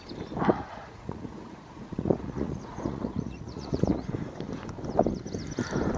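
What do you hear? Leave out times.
Rod and reel being worked while playing a hooked carp: irregular clicks and knocks from the reel and from handling.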